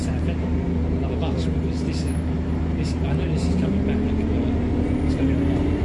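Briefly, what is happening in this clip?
Alexander Dennis Enviro200 MMC single-deck bus heard from inside the saloon: a steady low engine hum, with a pitched whine that rises and falls several times as the bus speeds up and slows, and occasional knocks and rattles from the body.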